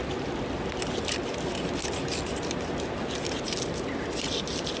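A knife cutting and scraping into a large koi, making a string of short, crisp clicks and scrapes over a steady hiss.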